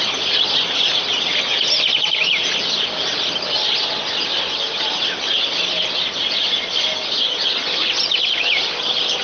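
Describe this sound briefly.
Steady outdoor chorus of high chirping birds.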